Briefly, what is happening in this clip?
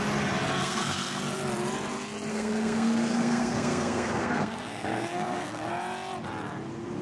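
Drift cars running on a race circuit, their engines revving up and down as they pass, with some tyre squeal.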